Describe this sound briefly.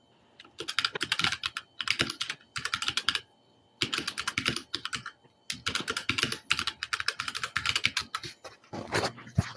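Typing on a keyboard: five bursts of rapid key clicks with short pauses between them, as a search for a source is typed in.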